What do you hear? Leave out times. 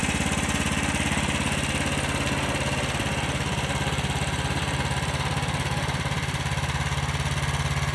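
Wood-Mizer LX55 portable bandsaw mill running at full throttle with a steady hiss as its band blade cuts through a pine log.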